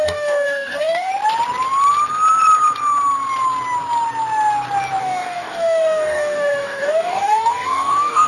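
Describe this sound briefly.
Fire engine siren in a slow wail, heard from inside the truck's cab over its running engine.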